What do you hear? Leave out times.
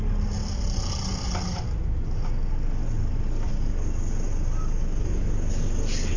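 Bus engine heard from inside the passenger cabin, running under load over a heavy low rumble, its pitch rising and falling as the bus speeds up and slows.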